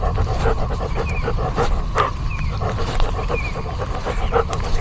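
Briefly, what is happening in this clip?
An old dog panting fast and steadily.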